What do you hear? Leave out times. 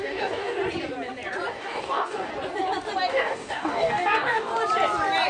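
Overlapping chatter of several children and adults talking at once, with no single clear voice.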